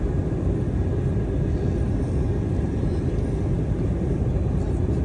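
Steady low rumble of engine and airflow noise inside the passenger cabin of an Airbus A321 in flight, with a faint steady whine above it.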